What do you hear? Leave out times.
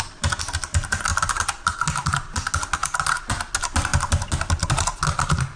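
Continuous rapid clicking and tapping, like fast typing on a keyboard.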